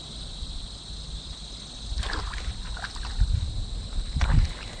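A spinning rod and reel being worked as a small sunfish is reeled in: a faint steady hiss, then from about two seconds in irregular low thumps and rustles of handling with a few light clicks, loudest near the end.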